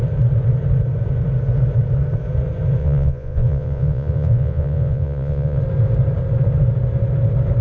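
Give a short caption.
Onewheel electric board rolling over concrete pavement: a steady, heavy rumble from its fat tyre on the rough surface, with the hub motor's whine rising and falling as the speed changes.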